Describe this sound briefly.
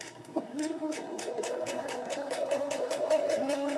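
Electric sewing machine stitching a quilt seam.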